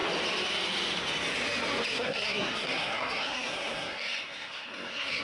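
Two radio-controlled scale monster trucks launching off the line and racing across a concrete floor: motors and tyres running loud, starting suddenly at the launch. A few sharp knocks come in the middle, and a falling whine near the end as a truck slows.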